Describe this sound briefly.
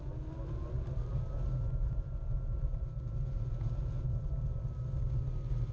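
Onewheel electric skateboard's hub motor whining steadily while riding.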